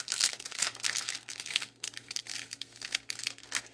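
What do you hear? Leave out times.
Foil wrapper of a Japanese Pokémon card booster pack crinkling and crackling as it is picked and torn open by hand.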